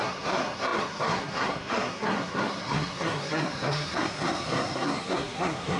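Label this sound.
steam locomotive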